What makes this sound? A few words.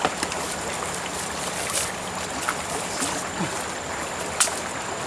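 digging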